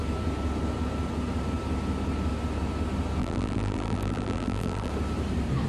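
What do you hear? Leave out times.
GM pickup's engine and drivetrain running steadily with the wheels spinning off the ground, heard from inside the cab, the NP241-C transfer case engaged in four-wheel drive high.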